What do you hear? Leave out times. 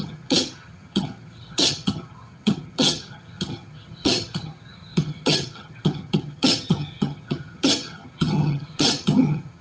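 A cat meowing.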